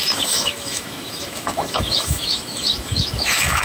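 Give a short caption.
Rustling of a thin plastic bag and grass as a caught catfish is handled into the bag, in two spells, with a few small knocks between them. Faint bird chirps in the background.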